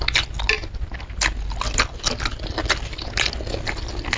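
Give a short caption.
Close-miked mukbang eating sounds: wet chewing and crunching of beef meatball soup with rice vermicelli and crackers.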